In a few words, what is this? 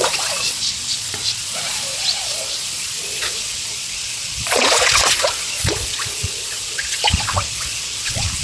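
fish splashing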